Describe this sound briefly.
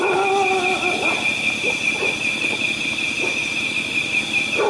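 A steady, high-pitched drone of night insects, with a dog barking in two short bouts.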